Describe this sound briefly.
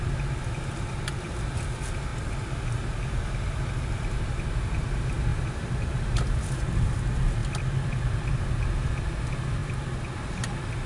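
Steady low road and engine rumble inside the cabin of a 2005 Nissan Bluebird Sylphy under way at moderate speed.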